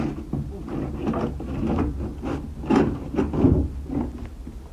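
A series of irregular knocks and clatters, as of objects being handled and set down, over a low steady hum.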